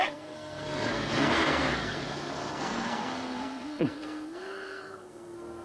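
A car on the move: a rushing noise swells and fades over the first few seconds above a steady hum, with a brief sharp sound about four seconds in.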